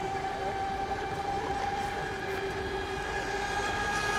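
Radio-controlled racing boat's motor running at full speed, a steady high-pitched whine with a hiss of spray, growing louder near the end.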